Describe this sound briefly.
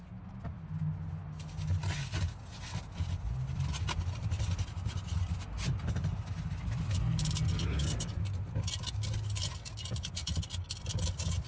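Cloth rag rubbing and scraping around the inside and rim of a cast iron Dutch oven, with small knocks and clicks as the hands work.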